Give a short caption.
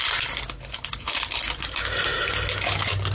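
Foil wrapper of a Yu-Gi-Oh! booster pack crinkling and crackling as hands tear it open.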